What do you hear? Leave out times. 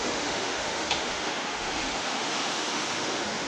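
Steady hiss of sea surf.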